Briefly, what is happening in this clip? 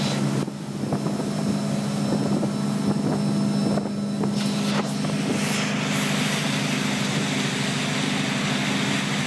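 Tow boat's engine running steadily, a low even drone, over the rushing hiss of the churning wake.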